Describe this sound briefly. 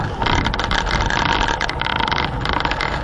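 Riding noise from a bicycle-mounted camera: wind over the microphone and tyres on rough tarmac, with frequent small rattles and clicks.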